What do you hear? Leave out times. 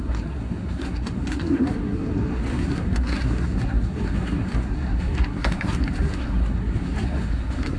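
Cabin noise of an Airbus A320neo rolling on the ground: a steady low rumble from the wheels and engines.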